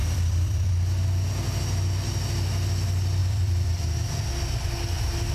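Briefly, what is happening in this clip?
FiTech EFI-equipped engine starting: a brief crank that catches.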